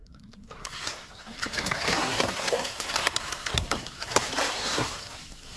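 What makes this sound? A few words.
splashing water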